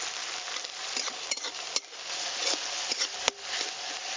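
Chopped onion and crushed garlic sizzling in hot mustard oil in a metal kadai, stirred with a spatula that scrapes and knocks against the pan several times.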